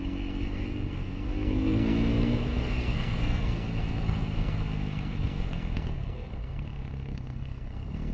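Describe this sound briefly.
Off-road motorcycle engine running under the rider, rising in pitch as it revs and accelerates in three surges.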